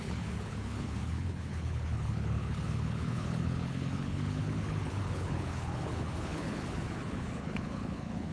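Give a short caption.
Road traffic with a motor vehicle engine running close by: a steady low hum whose pitch slowly drifts up and down. A few faint ticks come through.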